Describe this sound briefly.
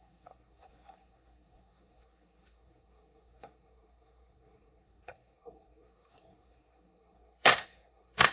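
Steady high chirring of insects.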